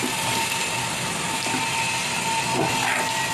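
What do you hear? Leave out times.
Sliced onions deep-frying in a metal pan of oil: a steady sizzle, with a few clinks and scrapes of a perforated metal skimmer against the pan.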